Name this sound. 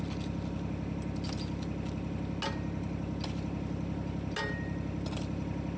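excavator engine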